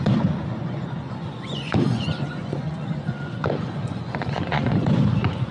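Aerial fireworks shells bursting in the sky: several sharp booms, irregularly spaced a second or two apart.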